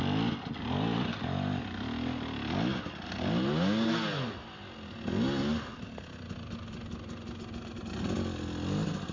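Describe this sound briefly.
Two-stroke dirt bike engine, a Beta X Trainer 300, revving up and down in repeated short throttle bursts as the bike is worked slowly over rocks and logs, with clatter from the bike on the rough ground.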